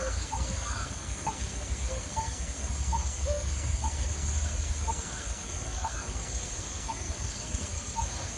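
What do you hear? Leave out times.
Rural outdoor ambience.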